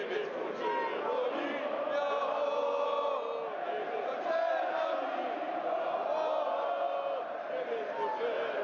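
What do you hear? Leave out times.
A stadium crowd of football supporters chanting and singing together in unison, a massed sung chant with no pause.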